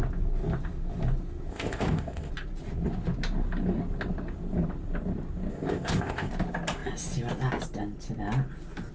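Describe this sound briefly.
Irregular clicks and knocks of plastic cutting plates and an embossing folder being handled and run through a hand-cranked Big Shot die-cutting machine.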